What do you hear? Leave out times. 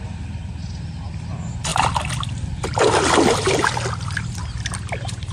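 A hooked tilapia splashing and thrashing at the pond surface as it is hauled in on a bamboo pole, in several splashes.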